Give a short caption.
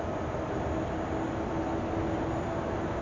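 Nagoya Municipal Subway 3000 series chopper-controlled electric train running, heard from inside the car: steady wheel-and-rail running noise with a motor hum that slowly rises in pitch, the whole growing gradually louder.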